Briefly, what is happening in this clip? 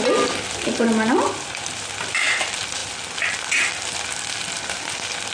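Sliced onions sizzling in hot oil in a metal pot, stirred with a plastic spatula in repeated strokes.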